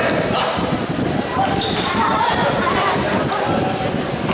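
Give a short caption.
Basketball game on an indoor court: the ball bouncing as it is dribbled, sneakers squeaking in many short high chirps, and players and onlookers calling out, echoing in the hall.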